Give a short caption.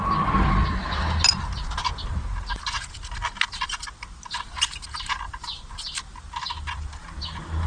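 Small clicks, taps and scrapes of metal brake pads and a motorcycle front brake caliper being handled and fitted.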